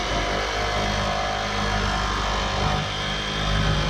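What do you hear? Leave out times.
Jigsaw cutting through the ambulance's thick roof to make the opening for a vent fan.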